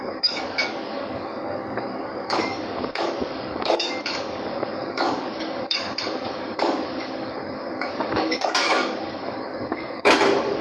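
Irregular metal clanks and knocks of steel pipe-handling tools being worked at the rotary table of a drilling rig floor, heard over steady rig machinery noise. About a dozen strikes at uneven spacing, the loudest near the end.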